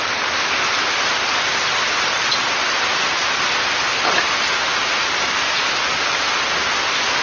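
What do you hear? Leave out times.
Steady rain falling, an even hiss throughout.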